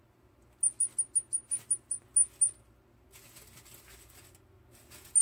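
Baby long-eared hedgehog calling for its mother after being separated from her: a rapid run of very high-pitched peeps, about five a second. There is a run of about ten peeps, then a rustle of wood-shaving bedding, then a new run of peeps starting near the end.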